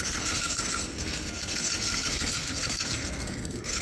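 Dry uncooked Texmati brown rice rustling and scraping as it is spread over beans with a metal spoon in a glass baking dish.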